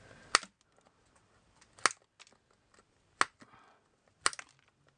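Small metal side cutters snipping off the protruding ends of wooden skewer sticks: four sharp snaps, one every second or so.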